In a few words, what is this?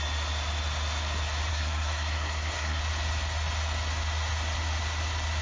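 jet engine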